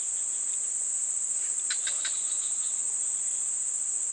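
Insects droning steadily in one shrill, high-pitched tone, with a brief cluster of short sharp sounds about two seconds in. The drone drops in level just before the end.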